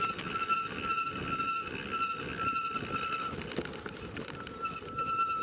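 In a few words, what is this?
vehicle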